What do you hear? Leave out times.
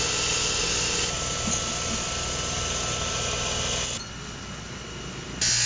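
Electric power tools running steadily.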